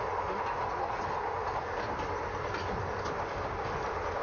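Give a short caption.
Passenger train running along the rails: a steady, loud rumble with the clickety-clack of the wheels over the rail joints.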